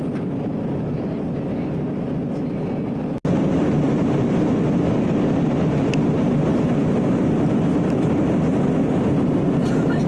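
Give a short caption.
Steady cabin noise of a jet airliner climbing after takeoff.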